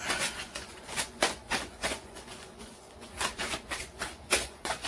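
A tarot deck being shuffled by hand: a quiet, irregular run of soft card clicks and flicks, pausing briefly about halfway through.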